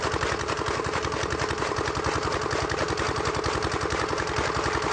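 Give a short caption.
Small diesel engine running steadily under load with a fast, even knocking beat, driving a flywheel chaff cutter as bundles of green fodder are fed in and chopped.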